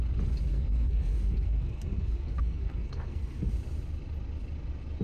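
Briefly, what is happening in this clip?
A car on the move.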